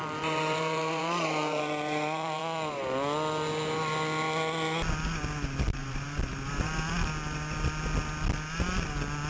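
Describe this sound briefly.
HPI Baja 5B SS RC buggy's small two-stroke petrol engine revving up and down with the throttle, its pitch rising and falling again and again.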